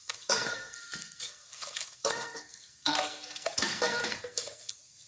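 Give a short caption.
Raw chicken pieces being dropped and pushed into a stainless steel mixing bowl.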